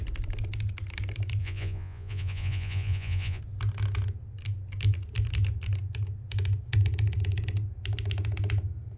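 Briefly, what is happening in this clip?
Typing on an aluminum-case Alice-layout mechanical keyboard with lubed Jwick Black linear switches and PBT keycaps. The keystrokes come fast and continuous.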